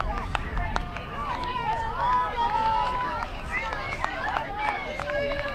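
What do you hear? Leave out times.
Many overlapping voices of players and spectators shouting and calling out across a lacrosse field, with a few sharp clicks scattered among them.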